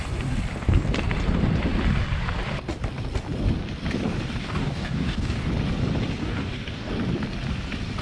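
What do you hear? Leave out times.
Mountain bike riding down a rocky singletrack: wind rumbling on the microphone.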